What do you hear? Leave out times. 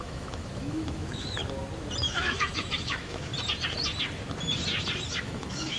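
Baby macaque crying.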